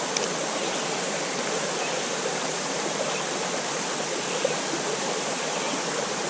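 Steady rushing of flowing creek water, an even noise that holds without change.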